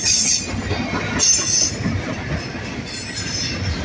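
Double-stack intermodal container train rolling past, its well cars' wheels rumbling and clacking on the rails. High-pitched wheel squeals rise over the rumble twice in the first two seconds, with a fainter one later.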